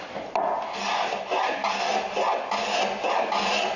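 Block plane taking short, quick strokes across the end grain of a board held in a miter jack, about three rasping strokes a second, while trimming a 45-degree bevel. A sharp knock comes about half a second in.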